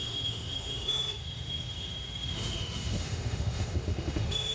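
Street traffic with a vehicle horn blowing one long steady note for about three seconds, then a short honk near the end, over the low rumble of the moving rickshaw.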